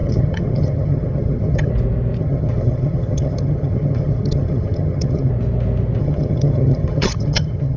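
A steady machine hum, with small clicks of needle-nose pliers gripping and working a glow plug's plastic electrical connector, and two sharp clicks near the end.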